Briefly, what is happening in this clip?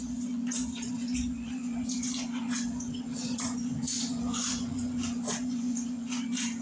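Two people eating rice and chicken curry with their hands.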